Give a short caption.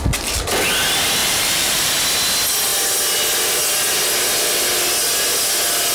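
Evolution Rage 2 multipurpose chop saw cutting steel.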